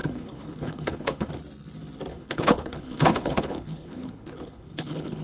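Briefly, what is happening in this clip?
Two Hasbro Beyblade X spinning tops running in a plastic stadium, with sharp clacks as they hit each other or the stadium wall.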